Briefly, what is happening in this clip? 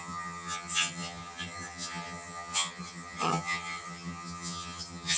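Scattered clinks and knocks of a utensil against an aluminium cooking pot.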